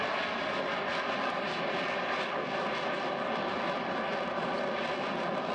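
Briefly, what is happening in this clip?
F/A-18 Hornet fighter jet's twin jet engines running through a display pass, a loud, steady roar with faint tones slowly drifting in pitch.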